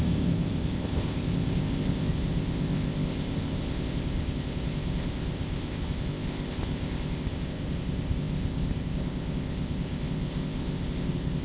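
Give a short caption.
Car engine heard from inside the cabin at speed.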